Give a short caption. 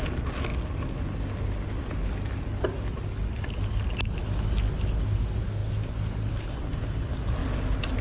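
Wind rumbling over the camera microphone while riding a mountain bike along a muddy off-road trail, with a few sharp clicks and knocks from the bike over the ground.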